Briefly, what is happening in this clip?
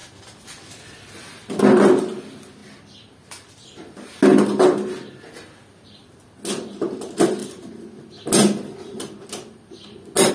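Plastic miniature circuit breakers clicking and clattering as they are handled and snapped onto a metal DIN rail, a handful of separate sharp clicks spread through.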